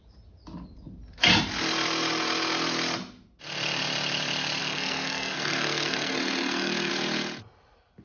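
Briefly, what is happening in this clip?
Power drill running in two bursts.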